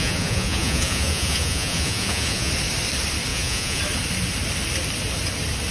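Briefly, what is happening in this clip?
Egg mixture sizzling steadily on a hot flat iron griddle over shredded parotta, a constant crackling hiss.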